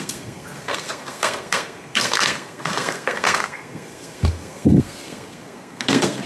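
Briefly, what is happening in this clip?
Irregular plastic clicks and taps.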